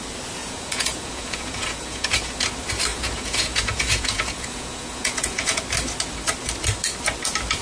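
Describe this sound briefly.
Small metal parts of a gun rail mount clicking, tapping and clinking in irregular clusters as Allen screws and mounting hardware are handled and fitted.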